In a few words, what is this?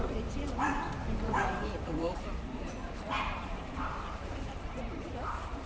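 dog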